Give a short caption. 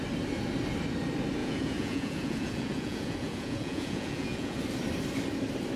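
BNSF double-stack container freight train rolling steadily past on its rails.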